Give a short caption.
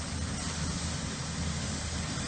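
Massey Ferguson 40RS combine harvester at work cutting oilseed rape: a steady low engine hum under a broad, even noise of the header and threshing machinery, growing gradually louder as the machine approaches.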